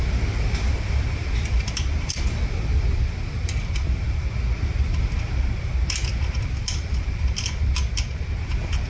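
Light metallic clicks and clinks, irregular and about a dozen in all, as a small combination wrench turns the nut on a CVT valve body's gear selector lever, over a steady low rumble.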